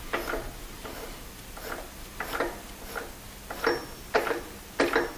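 Grizzly G4003 lathe spindle being turned slowly by hand, giving a string of soft, irregular clicks, roughly two a second, with light rubbing.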